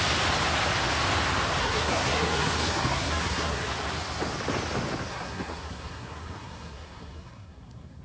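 A loud, deep rumble with a hiss over it that slowly fades away, dying down most in the last few seconds.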